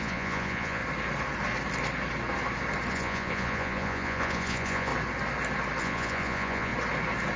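Cooked quail eggs being peeled by hand: faint, irregular crackles and ticks of breaking shell over a steady hiss.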